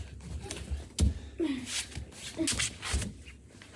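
A few scattered thuds on carpeted stairs, the loudest about a second in, with brief children's voice sounds between them.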